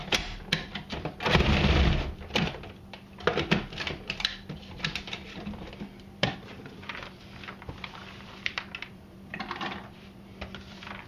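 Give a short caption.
Food processor running as fresh cranberries are fed down its feed tube, with an irregular clatter of clicks as the blade chops the berries.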